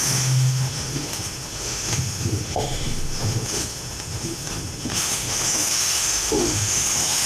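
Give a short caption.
Oil and spice masala sizzling in a steel pot as boiled chickpeas are stirred through with a wooden spatula.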